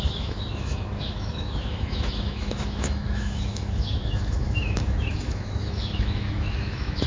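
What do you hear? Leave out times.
Songbirds chirping and calling in short, scattered phrases over a steady low rumble.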